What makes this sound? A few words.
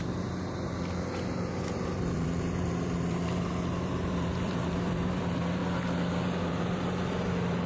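tractor engine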